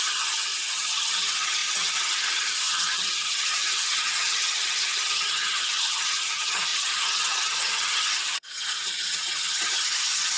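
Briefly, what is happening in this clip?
Boiled taro pieces and spice paste sizzling in hot oil in a kadai as they are stirred and fried down with a spatula, with a steady hiss and a few light scrapes.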